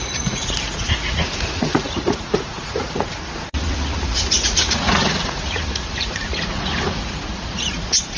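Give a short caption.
Goats moving about right beside the camera: scattered hoof taps on wooden boards and rustling.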